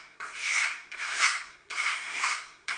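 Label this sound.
trowel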